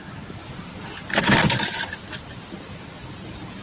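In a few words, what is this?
car keys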